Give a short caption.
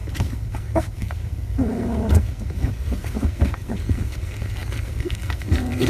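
Three-week-old rough collie puppies moving about on puppy pads, with scattered small taps and rustles.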